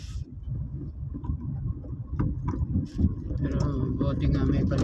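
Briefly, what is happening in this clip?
Car engine and road noise heard from inside the cabin as the car drives slowly: a steady low rumble.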